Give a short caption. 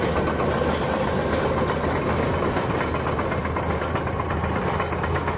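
Shantui SD22 crawler bulldozer's diesel engine running under load as it pushes snow and rubble.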